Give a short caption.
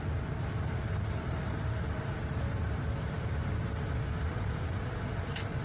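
Steady road noise heard from inside a moving car: a low rumble of engine and tyres, with a faint steady hum above it.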